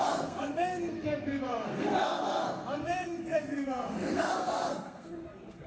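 A crowd of men chanting a political slogan in unison, the shouted phrase repeating about once a second; it drops off near the end.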